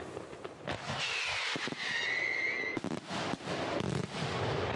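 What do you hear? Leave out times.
Fireworks display.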